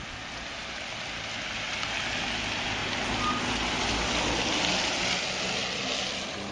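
An SUV towing a boat on a trailer drives past on a wet paved road. Its tyre hiss and engine noise swell to their loudest just past the middle, then ease off as it pulls away, over a low steady hum.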